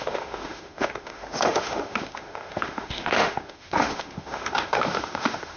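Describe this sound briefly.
Handling noise from a water-resistant fabric duffel bag and the gear packed in it: irregular rustling and crinkling of the bag material, with scattered light knocks and clicks as items are moved.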